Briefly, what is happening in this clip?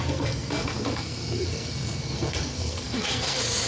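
Several knocks and clatters, like cupboard doors and drawers being opened and shut, spread unevenly.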